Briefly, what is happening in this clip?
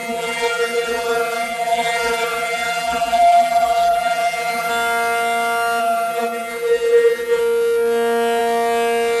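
Federal Signal 500-DH-TT outdoor warning siren sounding a steady alert: two steady pitches held together, swelling and fading as the rotating twin horns sweep around.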